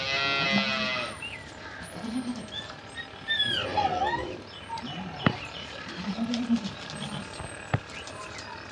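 A loud, drawn-out livestock call lasting about a second and a half at the start. Faint high chirps, quieter low calls and a couple of sharp knocks follow.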